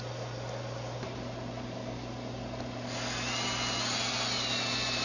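Power drill with a hex nut-driver bit starts about three seconds in and whirs with a high motor whine, driving a hex-head screw into the door gasket's metal retainer, over a steady low hum.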